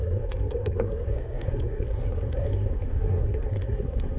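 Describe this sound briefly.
Steady loud rumble of a vehicle in motion on a concrete road, with wind buffeting the microphone and scattered light clicks and rattles. A single sharp knock.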